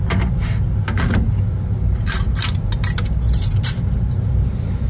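A 3D-printed carbon-fibre PLA part being handled and pulled off a textured steel build plate: a quick run of about a dozen plastic clicks and knocks in the first four seconds, then quieter, over a steady low hum.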